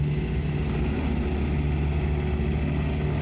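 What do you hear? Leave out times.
Takeuchi TB240 mini excavator's diesel engine running under working load.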